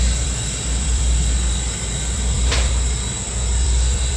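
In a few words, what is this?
steam locomotive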